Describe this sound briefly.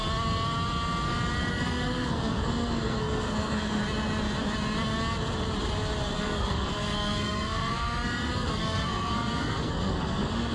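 TM KZ-R1 125cc two-stroke shifter kart engine at racing speed, its pitch climbing again and again and falling back as the kart accelerates and slows through the corners, with a steady rushing hiss over it.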